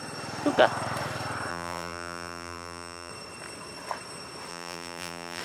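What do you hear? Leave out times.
A vehicle passing by on the road.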